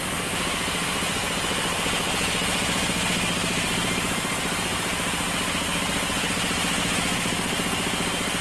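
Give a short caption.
Sawmill band saw running and cutting acacia planks.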